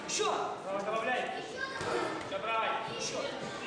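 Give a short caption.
Indistinct voices calling out in a large, echoing sports hall, with a few sharp thuds among them.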